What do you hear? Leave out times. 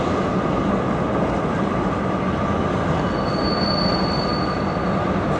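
Class 90 electric locomotive hauling a container freight train round a curve, a steady running noise of the train.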